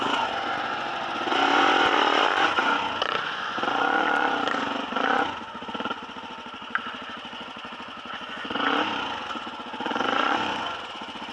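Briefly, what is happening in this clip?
Off-road dirt-bike engines revved in a series of bursts while the bikes are worked through a muddy single track.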